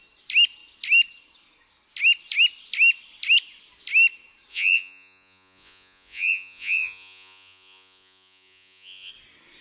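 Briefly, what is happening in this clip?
Eurasian nuthatch calling.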